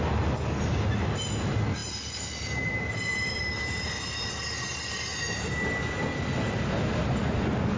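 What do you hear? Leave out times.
Intermodal freight cars with trailers and double-stacked containers rolling past at close range.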